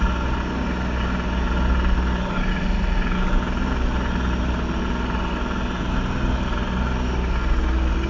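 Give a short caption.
Kawasaki JS550 stand-up jet ski's two-stroke twin engine running steadily at cruising speed, with water spraying off the hull.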